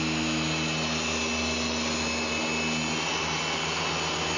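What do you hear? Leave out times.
Handheld corded electric polisher running steadily with a buffing pad pressed against a truck fender, a constant motor hum and whine, as it cuts heavily oxidised single-stage paint.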